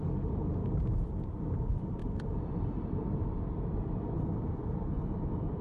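Car on the road, with a steady low road-and-engine rumble and a few light clicks in the first two and a half seconds.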